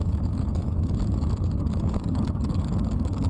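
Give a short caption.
Steady low rumble of wind buffeting the microphone and mountain bike tyres rolling over a gravel dirt road.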